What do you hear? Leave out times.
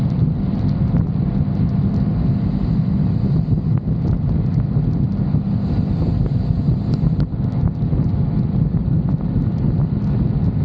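A moving vehicle's engine running steadily, with road and wind noise, heard on board during a ride.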